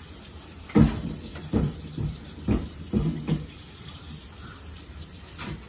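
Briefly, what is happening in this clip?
Water running in a kitchen sink while a wooden cutting board is washed.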